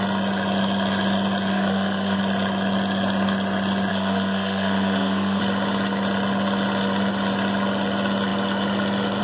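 Combine harvester's engine running at a steady speed, heard from inside the cab: a loud, even drone with a strong low hum.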